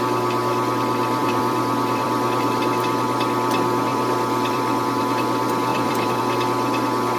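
Metal lathe running steadily at constant speed while a drill bit in the tailstock chuck bores into the spinning workpiece, a low hum with a steady whine and faint scattered ticks.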